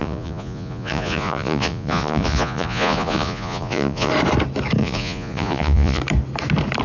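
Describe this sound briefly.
Handling noise on a phone's microphone: irregular clicks, scrapes and rustles with a few heavier thumps as the phone is held and moved, over a steady low hum.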